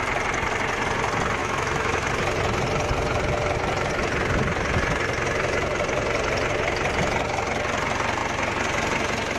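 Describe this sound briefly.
Large farm tractor's diesel engine idling steadily, heard up close beside the engine block.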